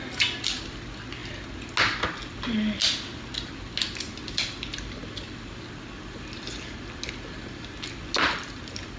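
Crab-leg and shrimp shells being cracked and peeled by hand: scattered sharp cracks and snaps, the loudest about one and a half seconds in and again near the end.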